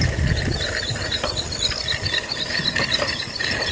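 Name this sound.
wind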